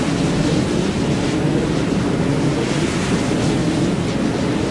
Est. Serra do Cume, Portugal - Windmills
The sound of the windmills, some cows uncomfortable with human presence and some crickets.
Terceira, Açores, Portugal, 25 August